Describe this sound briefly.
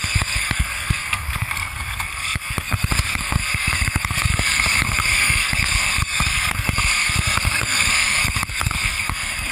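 Windsurf board planing fast over choppy water: a steady rush and hiss of water and spray under the hull, with wind buffeting the camera microphone in constant rapid gusts.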